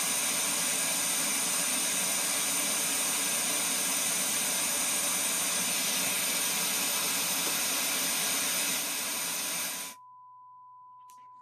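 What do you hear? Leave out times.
Steady broadband test noise, an even hiss spread from low to high pitches, played through a loudspeaker into the room.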